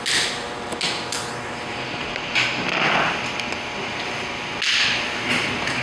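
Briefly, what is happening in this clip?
Martial arts uniforms snapping as punches and blocks of a form are thrown, with bare feet slapping the mat: about a dozen sharp, irregular cracks.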